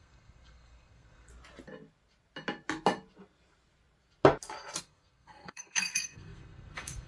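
Bowls and a small ceramic dish clinking together as they are stacked. There are a handful of separate clinks and knocks, the loudest about four and a half seconds in, and one rings briefly about six seconds in.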